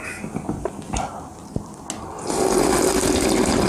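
A person slurping and sucking in ramen and rice with broth straight from the edge of a stainless steel meal tray, a loud wet rush that starts about halfway through and lasts about a second and a half. Before it, a few light clicks of a spoon on the tray.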